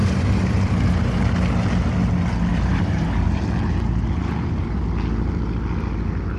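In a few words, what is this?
airplane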